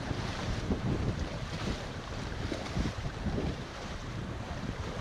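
Shallow river water rushing over stones, heard as a steady wash, with irregular gusts of wind buffeting the microphone.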